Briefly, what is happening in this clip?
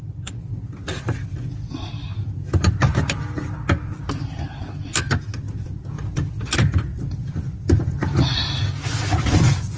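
Scattered metal clicks, rattles and knocks of an accelerator cable end and its lock being worked loose by hand from a truck's accelerator pedal arm and spring linkage, with a steady low hum underneath.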